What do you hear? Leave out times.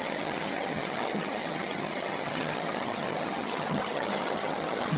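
River water flowing steadily.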